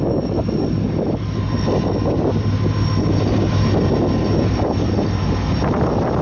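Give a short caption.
GT22 diesel-electric freight locomotive approaching at low speed.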